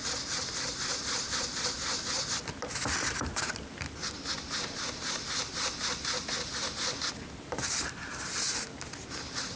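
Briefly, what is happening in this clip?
Blending brush bristles rubbing ink over the edges of cardstock in quick, soft, repeated scrubbing strokes.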